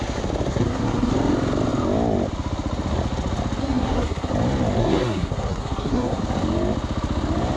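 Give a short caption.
Husqvarna enduro dirt bike engine heard from the bike itself, pulling on and off the throttle over rough ground, with long stretches of steady pull.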